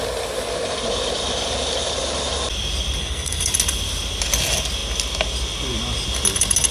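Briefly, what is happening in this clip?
Live-steam coal-fired garden-railway locomotive hissing steadily as it runs, the hiss fading away over the first two-thirds.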